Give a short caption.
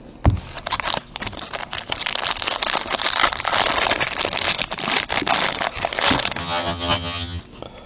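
Foil wrapper of a baseball card pack being torn open and crinkled.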